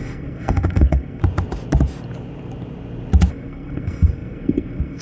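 Sparse keystrokes on a computer keyboard: single key taps at irregular intervals, with pauses of up to a second or so between them.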